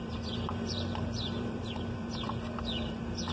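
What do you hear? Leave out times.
Small birds chirping over and over in the background, with a few sharp plastic clicks and taps as the blower motor's wiring harness connector is handled.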